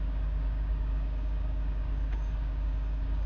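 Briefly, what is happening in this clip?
Heavy diesel truck engine idling steadily, a deep even rumble.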